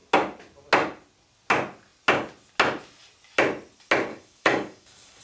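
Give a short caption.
Mallet striking the top rail of a wooden railing set on turned wooden balusters.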